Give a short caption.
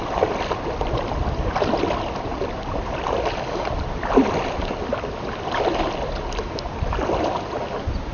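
Kayak paddle strokes.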